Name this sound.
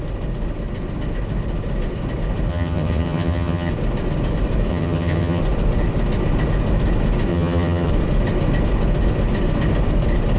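locomotive engine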